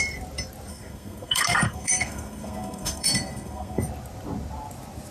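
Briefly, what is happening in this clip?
Watercolour brush rattling and tapping against a glass water cup.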